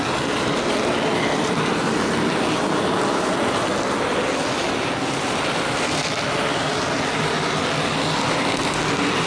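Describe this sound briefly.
Running noise of an N gauge model train, heard from a camera car riding on it: a steady rushing rumble of wheels on the rails.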